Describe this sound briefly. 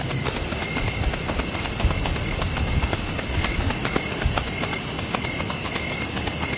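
Crickets chirping.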